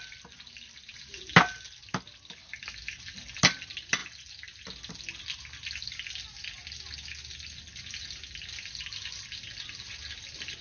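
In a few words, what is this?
food preparation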